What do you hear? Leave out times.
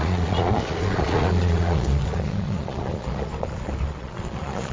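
Mazda pickup's engine pulling under load up a rutted dirt climb.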